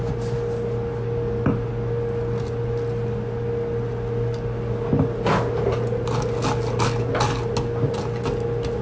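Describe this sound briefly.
Ice cubes clinking against a glass of iced coffee as a metal straw stirs them.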